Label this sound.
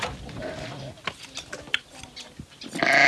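sheep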